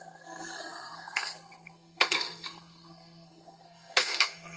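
Hot air rushing from a BST-863 rework station's handpiece on maximum airflow, heating a surface-mount chip on a laptop circuit board to melt its solder, over a steady low hum. Sharp clicks come about one and a half seconds in, just after two seconds, and again after four seconds.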